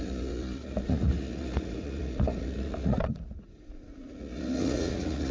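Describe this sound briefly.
Kawasaki KX85 two-stroke dirt bike engine revving up and falling back over and over as it is ridden, with knocks and clatter from the bike over the rough ground.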